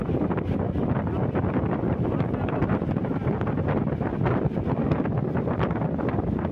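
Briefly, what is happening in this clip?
Wind buffeting the microphone from the side window of a moving vehicle, a loud, steady rush with the vehicle's road and engine noise beneath it.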